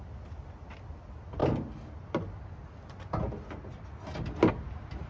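An off-road fender panel knocking against the Jeep Wrangler's body as it is held up to the front wheel opening for a test fit: four separate knocks, the loudest near the end.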